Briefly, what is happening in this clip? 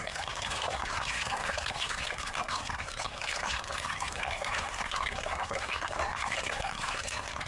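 Water pouring and trickling steadily into water, a continuous splashing stream with many small spatters.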